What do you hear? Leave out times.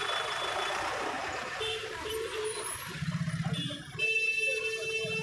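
Motorcycle riding through congested street traffic, engine and traffic running under vehicle horns honking.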